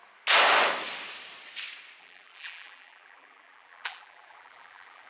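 A single rifle shot from a Ruger AR-556 (5.56 AR-15 with a 16-inch barrel), a loud crack with a long fading tail and two fainter cracks trailing it. A shorter, quieter sharp crack follows about three and a half seconds in.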